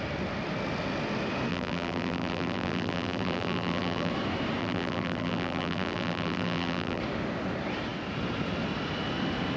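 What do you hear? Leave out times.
Triumph motorcycle being ridden at a steady speed: a continuous engine drone under a heavy, steady rush of wind and road noise.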